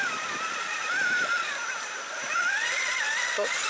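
Brushless electric motor of a Traxxas Summit RC truck whining, its pitch rising and falling with the throttle as it crawls through a stream, over a steady hiss of water. A brief sharp sound comes near the end.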